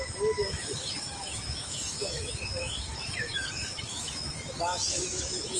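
Rural outdoor ambience: birds chirping and calling over a steady high thin insect-like tone, with a low rumble underneath.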